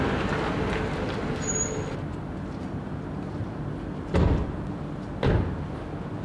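A car pulls up and its engine noise dies away; then two car doors are slammed shut about a second apart, the first louder.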